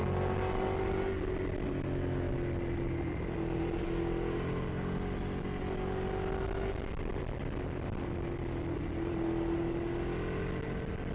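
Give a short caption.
Ducati Streetfighter motorcycle engine under way.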